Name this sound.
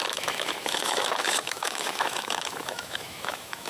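plastic bag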